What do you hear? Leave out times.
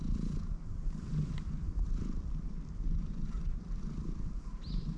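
Orange-and-white tabby cat purring steadily up close while being stroked, an even, repeating low purr.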